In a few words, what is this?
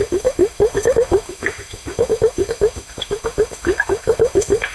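water balloon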